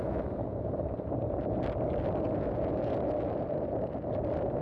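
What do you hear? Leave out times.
Strong wind buffeting the microphone over rough surf breaking on the shore.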